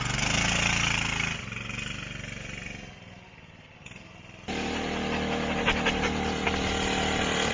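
Coleman CT200U-EX mini bike's 196 cc single-cylinder engine running as the bike pulls away, then fading over a few seconds. About four and a half seconds in, after a sudden change, the engine is heard running steadily again.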